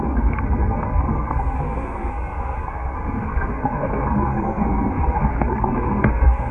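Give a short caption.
Scuba diver breathing through a regulator underwater, heard muffled through the camera housing.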